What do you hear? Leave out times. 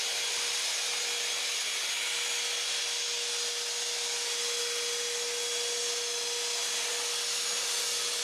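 Bissell Bolt Ion XRT cordless stick vacuum running at full power, a steady loud whir with a constant motor whine, as it is pushed over ceramic tile.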